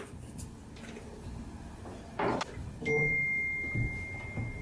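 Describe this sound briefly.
Light clicks and knocks of glue bottles being handled and set down on a wooden workbench.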